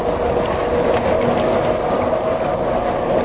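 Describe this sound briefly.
Motor boat's engine idling with a steady low hum, and a couple of light clicks as a mooring line is worked onto the boat's cleat.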